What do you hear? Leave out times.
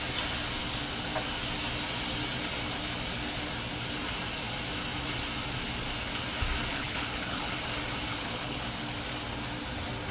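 Za'atar-seasoned chicken pieces sizzling steadily in a nonstick frying pan.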